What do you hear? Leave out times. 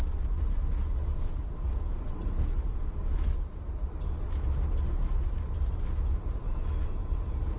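Steady low rumble of tyre and road noise heard inside the cabin of a Tesla electric car driving along a road.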